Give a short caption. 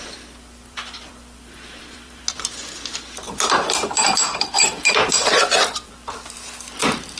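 Steel pliers clicking and scraping against a bench vise and small metal parts as copper wire is worked off a powdered-iron choke core.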